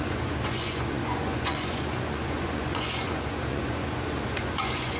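A Honda engine's crankshaft being turned slowly by hand with a tool, bringing the piston up to top dead center: four short rasping strokes about a second apart and a sharp click near the end. A steady low hum runs underneath.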